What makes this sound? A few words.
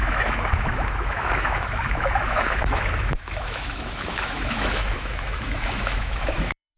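kayak paddling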